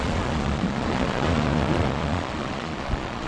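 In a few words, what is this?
ocean waves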